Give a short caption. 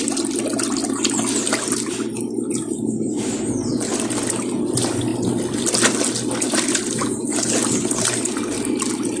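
Dako 4 kg tanquinho washing machine running, its fast-spinning turbilhonador impeller churning clothes in soapy water: continuous sloshing and splashing over a steady motor hum.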